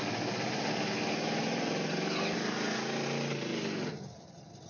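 Classic Ford Mustang fastback drag car's engine running loud at high revs, its pitch wavering up and down. About four seconds in the sound drops suddenly to a much quieter level.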